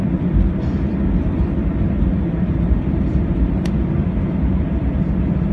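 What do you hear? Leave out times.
Airbus A321 cabin noise while taxiing: a steady rumble from the engines at taxi power.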